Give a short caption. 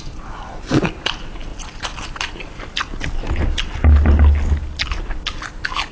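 A person chewing and biting food close to the microphone, eating deep-fried pork cutlet (tonkatsu).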